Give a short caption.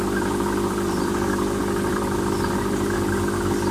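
Steady hum of running aquarium equipment, with several fixed low tones.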